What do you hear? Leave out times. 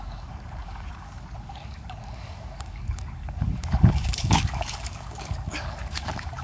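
Shallow creek water trickling.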